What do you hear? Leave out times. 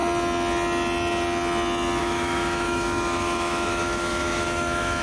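Old cast-iron thickness planer running steadily as wooden boards are fed through it, a continuous machine drone with a steady hum over the cutting noise.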